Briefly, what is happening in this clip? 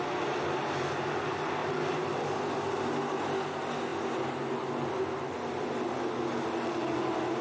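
A pack of dirt-track stock cars racing at speed, several engines running hard together in a steady, loud mix.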